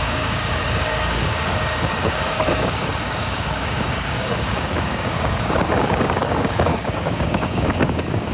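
Cummins QSB 6.7 inline-six diesel (550 hp) driving a 9 m speedboat at speed, a loud steady engine drone mixed with rushing water and wind. The propeller is too heavy for the engine, which the owner says makes it lose revs.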